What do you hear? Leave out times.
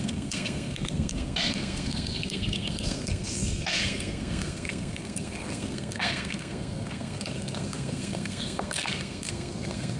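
Long-tailed macaques picking scattered grain off concrete and eating it: irregular small clicks and crunches of picking and chewing, with now and then a faint high chirp.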